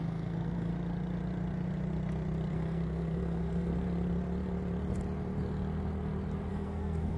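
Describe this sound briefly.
Engine of a small road vehicle running at a steady pitch while riding along, with a low rumble underneath.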